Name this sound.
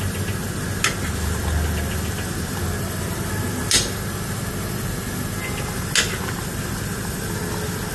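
spoon and pot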